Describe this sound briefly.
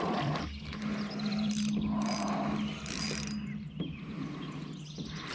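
Water splashing and sloshing as a hooked fish is reeled in close beside a small aluminium boat.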